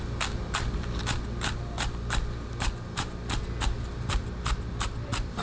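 Chinese cleaver chopping green onions on a thick wooden chopping block: steady, even strokes about three a second. A steady low hum runs underneath.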